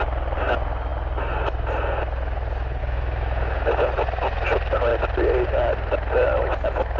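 Boeing RC-135's jet engines running as it rolls down a wet runway: a steady low rumble with a haze of engine noise. From about halfway in, air-traffic radio chatter sounds over it.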